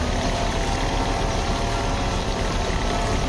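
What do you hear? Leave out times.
Tractor diesel engine running steadily under load while it pulls a mounted mouldboard plough through the soil.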